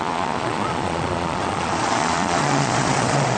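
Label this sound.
surf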